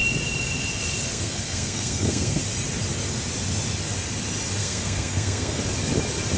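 Double-stack intermodal well cars of a BNSF freight train rolling past: a steady rumble of wheels on rail with a few soft knocks. A thin high steady tone fades out in the first second or so.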